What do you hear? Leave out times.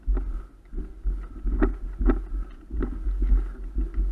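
Rumble and handling noise on an action camera carried up a steep dirt climb by a rider pushing a mountain bike, with irregular knocks, clicks and rattles from the bike and the walking.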